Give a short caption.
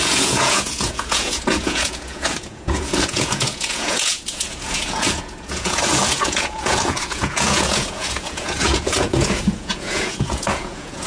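Cardboard packaging and plastic tape being pulled, crinkled and torn open by hand, in irregular rustling bursts.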